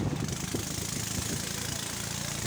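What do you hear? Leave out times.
Small boat engine running steadily at speed, pushing a wooden river boat upstream, with a constant hiss of rushing water and wind over it.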